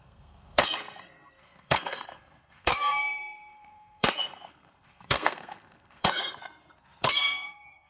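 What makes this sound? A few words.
pistol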